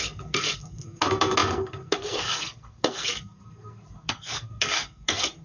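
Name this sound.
spatula and wok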